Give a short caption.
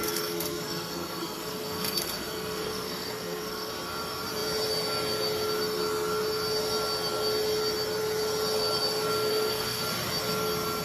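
Fantom Fury upright vacuum cleaner running on carpet: a loud, steady, squealing whine made of several held tones over a rushing hiss. Its motor is worn out, shot in the owner's words.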